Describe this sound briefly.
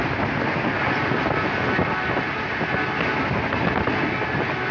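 Steady rumble of a Pakistan Railways passenger coach running at high speed, heard from inside the coach: wheels running on the rails with a faint rattle.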